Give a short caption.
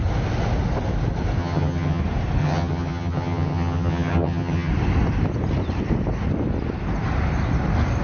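R62A subway train running on the elevated steel structure, a steady rumble, mixed with street traffic noise.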